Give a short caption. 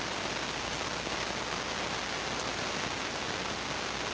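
A steady, even hiss with a rain-like quality.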